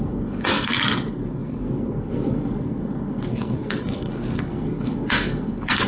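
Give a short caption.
Close-miked eating of rice and stew with a metal spoon: chewing and mouth sounds, with a few sharp clicks and scrapes of the spoon on the ceramic plate.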